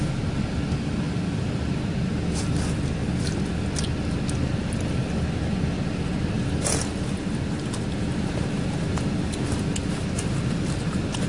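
Steady low rumble of an idling car, with a faint hum in it. Scattered small clicks and smacks of someone eating pizza sit over it, the sharpest about halfway through.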